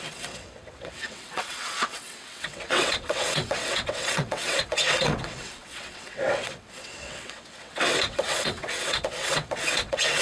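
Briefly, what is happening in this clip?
Knife blade cutting repeatedly through thick natural-fibre rope in a rope-cutting test rig: clusters of crisp scraping, crunching strokes as the fibres are sliced, with short pauses between runs of cuts.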